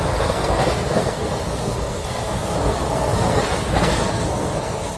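Railway train running on the track: a loud, steady rumble and rattle of wheels on rails that drops off abruptly near the end.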